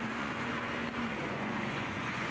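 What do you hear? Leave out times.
Heavy sanitation truck with a snow plow blade driving past on a wet, slushy street: a steady engine hum under the hiss of tyres on wet pavement.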